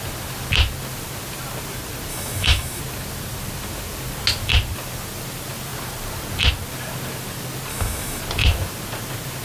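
Diamond-painting drill pen pressing square drills into place on the canvas, one sharp click about every two seconds, six in all, with a few fainter ticks between them.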